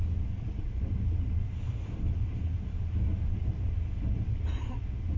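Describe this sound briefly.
Steady low rumble of a moving train heard from inside the carriage.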